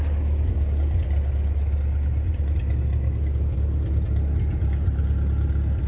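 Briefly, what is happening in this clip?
Ferguson TO35 tractor's four-cylinder gasoline engine running roughly.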